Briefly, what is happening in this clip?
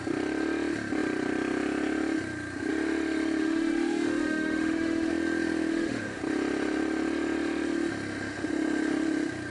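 Yamaha dirt bike's engine running as it is ridden, held at a steady note most of the time.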